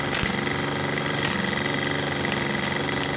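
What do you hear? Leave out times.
Miniature brass model steam engine running fast on steam from a small burner-heated boiler: a steady buzzing hum whose pitch wavers a little.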